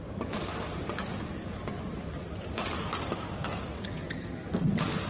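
Badminton play heard from courtside: irregular sharp knocks and taps of racket strikes and footwork on the court, over a steady murmur of the arena. A heavier low thud comes about five seconds in.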